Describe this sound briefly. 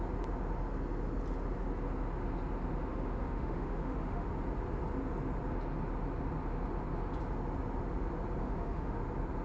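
Steady cabin noise of an Airbus A320 jet airliner in cruise, heard from a window seat beside the engine: an even rush of engine and airflow with a faint steady hum.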